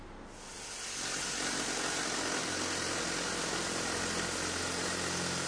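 Würth cordless jigsaw running steadily, its blade sawing through a high-density EPS foam profile. It starts about half a second in and stops near the end.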